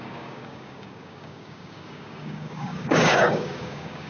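A single short cough about three seconds in, just after a low throat sound, over faint steady background noise.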